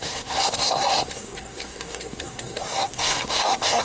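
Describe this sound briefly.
Large knife slicing raw pork on leaves over a wooden board.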